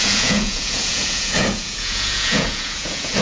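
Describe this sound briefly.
BR Standard Class 4 2-6-0 steam locomotive No. 76079 starting away with its train: a steady hiss of steam.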